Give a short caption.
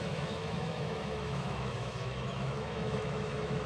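Tractor engine running steadily while ploughing, a constant low drone with no let-up.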